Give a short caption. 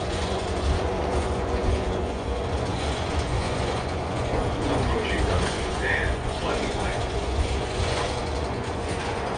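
Interior of a moving city transit bus: the engine and drivetrain running with a steady whine and rattling from the cabin fittings.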